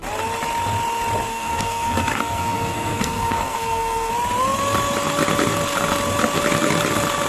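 Electric hand mixer switched on just after the start, whirring steadily as its twin beaters whip eggs and powdered sugar in a plastic bowl. Its whine steps up in pitch about four and a half seconds in.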